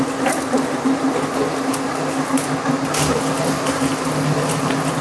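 Food sizzling in a frying pan on a gas stove, with a spatula scraping and tapping the pan in scattered clicks, over the steady hum of a range hood fan.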